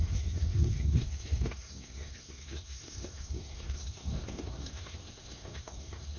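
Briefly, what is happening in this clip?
Water running and splashing from a garden hose nozzle as a Saint Bernard drinks from it, lapping at the stream.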